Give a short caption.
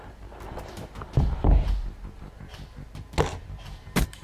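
Scattered sharp clicks and knocks of an airsoft sniper rifle and kit being handled while the player moves behind cover.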